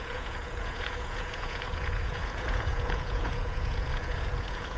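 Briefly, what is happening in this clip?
Wind rushing over the microphone of a moving bicycle, mixed with tyre noise. The low rumble swells several times as gusts buffet the mic, over a steady hum.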